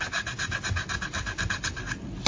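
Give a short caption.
Small round file rasping in a finger hole of a bamboo flute in quick, even strokes, widening the hole to raise a flat B-flat.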